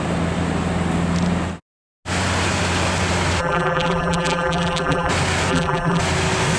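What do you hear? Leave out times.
Lamborghini Aventador's V12 engine running.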